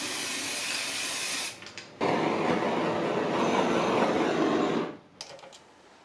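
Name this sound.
spray can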